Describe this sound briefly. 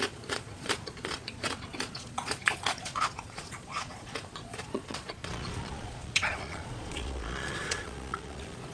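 Close-up crunching and chewing of fried mackerel (ikan kembung) in chili sambal.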